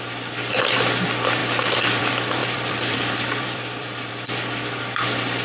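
Someone eating Cheetos Cheddar Jalapeño popcorn: one louder crunch about a second in, then scattered small crunches and finger-handling noises, with two sharp clicks near the end.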